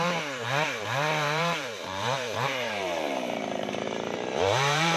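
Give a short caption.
Maestro Plus CS6500L two-stroke petrol chainsaw revving up to cutting speed and dropping back to idle again and again as it cuts through teak limbs.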